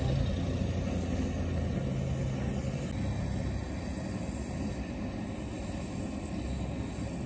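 Electric welding arc from a rod in an electrode holder, melting and fusing the lead intercell connectors of a lead-acid battery: a steady crackling hiss over a low hum, a little quieter from about three and a half seconds in.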